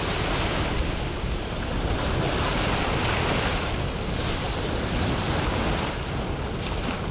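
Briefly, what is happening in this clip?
Ocean surf washing in over a shallow sandy beach, with wind buffeting the microphone.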